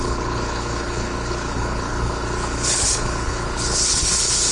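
Compressed-air blow gun hissing in two blasts, a short one about three seconds in and a longer one starting near the end, blowing through the holes of a carburetor float bowl. A steady low hum runs underneath.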